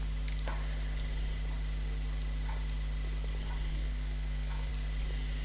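Steady low electrical hum, with a few faint, soft ticks scattered through it.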